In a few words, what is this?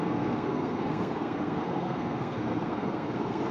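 background noise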